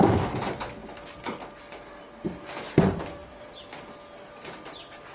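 Mechanical handling noise at a small outboard motor clamped on a wooden boat's transom: a rattling burst of about a second near the start, then a few separate knocks. The motor does not start running. Faint bird chirps in the background.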